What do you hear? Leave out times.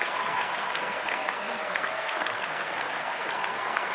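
Crowd cheering and applauding loudly.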